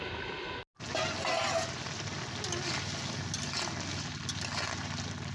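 Crab curry sizzling and simmering in an iron kadai as a metal ladle stirs it, scraping and clinking against the pan a few times after a brief break about a second in.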